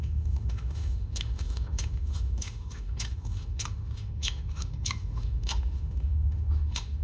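Wet, sticky chewing of a sugar-coated jelly roll candy: a run of sharp mouth clicks, about three a second, over a steady low hum. The sound drops off suddenly near the end.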